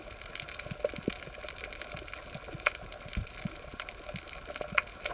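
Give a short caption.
Underwater reef ambience heard through a camera housing: a steady hiss scattered with many irregular sharp clicks and crackles.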